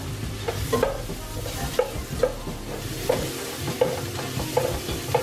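Spatula stirring and knocking against a stovetop pot of food sizzling in butter, with about ten irregular clinks over a steady sizzle.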